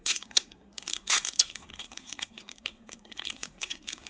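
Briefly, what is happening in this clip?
A Topps Gypsy Queen trading card pack's wrapper crinkling and tearing as it is ripped open by hand.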